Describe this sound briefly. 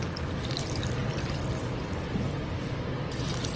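White distilled vinegar pouring in a faint, steady stream over sliced cucumbers and sugar in a container, with light drips.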